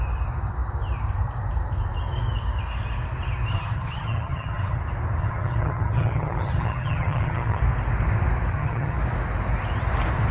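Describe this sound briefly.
Outdoor garden ambience.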